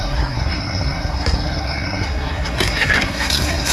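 An insect's steady high-pitched call fades out about halfway through. After that come scattered crackling clicks and rustles of leaves and leaf litter, bunched near the end.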